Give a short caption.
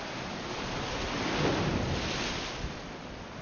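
Sea waves breaking against a rocky shore: a continuous wash of surf that swells and ebbs.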